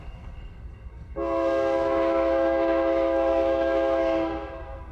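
Diesel freight locomotive's multi-chime air horn sounding one long blast of about three seconds, a steady chord that cuts in sharply about one and a half seconds in and stops near the end, over the low rumble of the approaching train.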